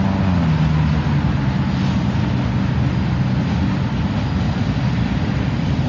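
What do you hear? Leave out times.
Hopper cars of an empty coke train rolling past in a steady rumble, with road traffic going by.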